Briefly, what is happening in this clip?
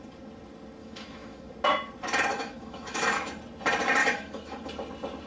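Motorcycle roller drive chain, freshly split, clinking and rattling as it is pulled off the sprockets.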